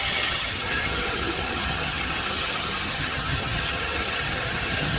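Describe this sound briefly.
Steady hiss of steam from a standing GWR Manor class 4-6-0 steam locomotive, 7812 'Erlestoke Manor'.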